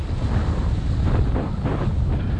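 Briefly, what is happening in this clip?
Wind buffeting the microphone of a camera worn by a skier going downhill, over the hiss and scrape of skis on groomed snow.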